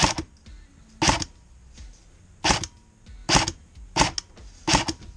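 Airsoft rifle firing single shots from a wooden blind: about seven sharp snaps at an uneven pace, roughly one every second.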